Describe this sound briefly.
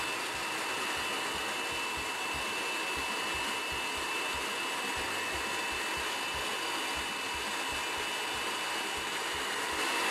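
Food processor grinding soaked almonds, cashews, sunflower seeds and garlic. It begins with a few clicks as the lid and pusher are fitted.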